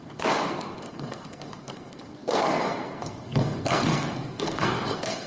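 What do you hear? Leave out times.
Badminton rackets striking a shuttlecock in a rally, each hit a sharp crack ringing on in a large hall.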